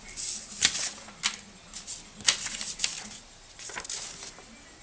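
Paper sheets rustling and crackling as they are handled and swapped, in a string of irregular sharp crinkles, the loudest near the end.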